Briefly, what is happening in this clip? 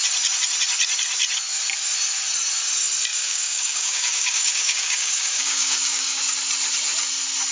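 Hand file rasping back and forth along the edge of a steel knife blade, filing and shaping it.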